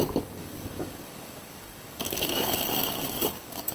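A squeegee set down among utensils in a plastic storage drawer with a short knock, then a faint rustle about two seconds later.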